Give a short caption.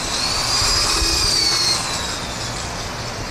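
Handheld electric angle grinder grinding on welded metal in several passes with brief let-ups. Its high motor whine drops in pitch each time the disc is pressed into the work and rises again when it is eased off.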